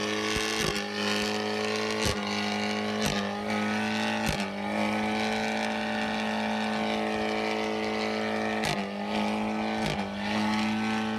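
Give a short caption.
Fiat 500 hatchback doing a stationary burnout.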